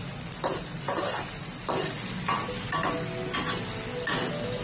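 Tofu frying in hot oil in a pan with a steady sizzle, while a metal spatula stirs and knocks against the pan every half second or so.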